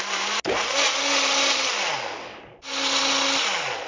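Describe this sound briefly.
High-powered countertop blender running at full speed, puréeing frozen kale with water.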